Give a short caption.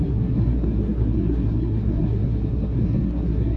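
Steady low rumble of background noise.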